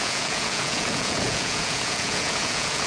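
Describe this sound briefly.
Steady rushing noise of a muddy river in spate, mixed with heavy rain falling.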